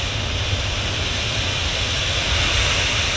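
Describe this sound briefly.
C58 steam locomotive's cylinder drain cocks blowing off steam in a steady hiss.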